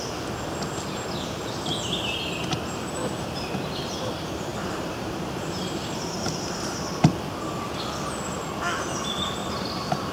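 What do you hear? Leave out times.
Woodland birdsong.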